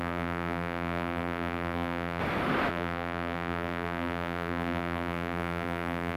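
Southeastern electric multiple-unit passenger train running along the track and moving away, a steady even noise of wheels on rail with no clear beat.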